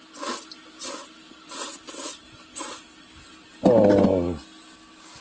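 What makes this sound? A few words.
slurping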